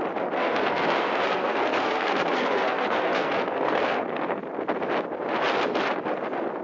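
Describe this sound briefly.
Wind buffeting the camera microphone: a steady, loud rushing with brief irregular dips.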